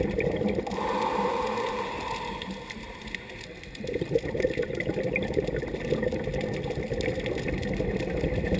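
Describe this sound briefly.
Scuba breathing through a regulator, heard underwater.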